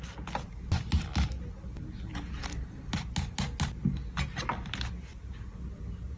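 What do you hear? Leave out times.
Handling of a paper journal and a small metal craft tool: a scatter of light taps and clicks.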